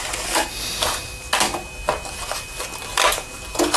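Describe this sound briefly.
Packaging being handled: a white paperboard box opened and a clear plastic blister tray lifted out, making intermittent rustling with scattered sharp clicks and crinkles.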